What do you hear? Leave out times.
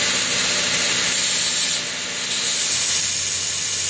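Knife-grinding belt grinder running a worn abrasive belt slowed by its frequency drive to 21 Hz, with a steel blade held in a jig ground against it: a steady hissing grind that dips briefly a couple of times. At this reduced speed the worn belt still cuts the steel properly rather than burning it.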